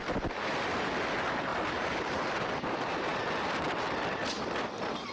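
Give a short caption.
A sports car running fast, its engine noise loud and distorted and mixed with wind rushing over the microphone.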